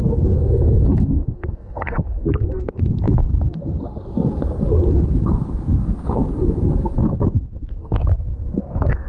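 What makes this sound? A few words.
water slide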